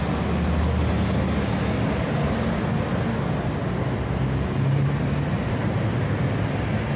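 City street traffic: a steady, even wash of road noise with a low rumble.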